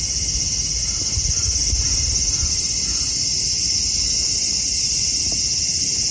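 A steady, high-pitched chorus of insects shrilling without a break. A few brief low thumps come about one and a half seconds in.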